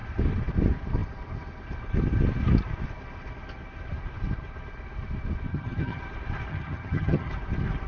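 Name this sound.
wind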